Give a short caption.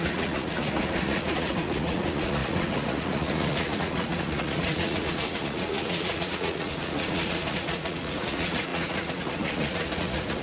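Freight cars of a Canadian National train rolling past close by: a steady rumble of steel wheels on rail with continuous clatter as the wheels pound across the diamond crossing.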